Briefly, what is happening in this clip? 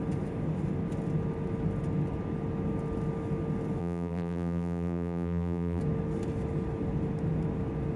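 Airbus A320 jet engines heard from inside the cabin while the airliner taxis.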